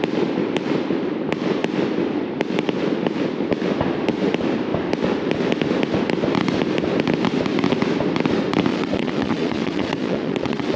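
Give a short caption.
Aerial fireworks bursting in a rapid string of bangs over a steady rumble.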